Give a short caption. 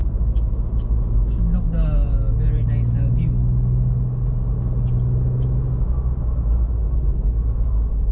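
SUV engine heard from inside the cabin while driving over desert sand dunes: a continuous low rumble whose engine note swells and settles a few times as the revs change.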